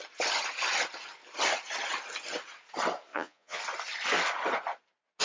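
Rustling and handling of product packaging, in irregular crinkly stretches with a few sharper knocks.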